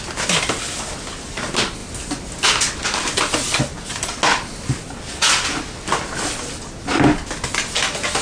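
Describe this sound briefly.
Thick cardboard player boards and a folded game board being handled and laid down on a wooden table: scattered soft rustles and taps.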